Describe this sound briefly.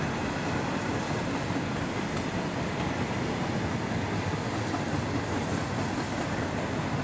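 Covered hopper cars of a long freight grain train rolling past at speed: a steady, loud run of steel wheels on the rails.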